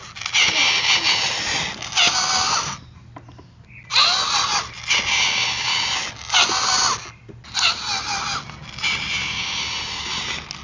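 A remote-control Thomas the Tank Engine toy train's small electric motor and plastic gears whirring as it drives along, in three runs with short pauses between.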